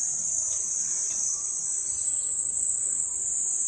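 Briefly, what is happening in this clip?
A steady, shrill chorus of insects, high-pitched and unbroken throughout.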